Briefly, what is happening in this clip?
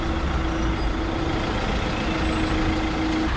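Campervan driving slowly, with steady engine and road noise heard from inside the cab.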